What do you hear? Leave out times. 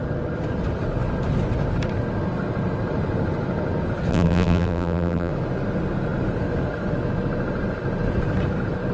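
MAN concrete mixer truck's diesel engine and road noise heard from inside the cab while driving at steady speed.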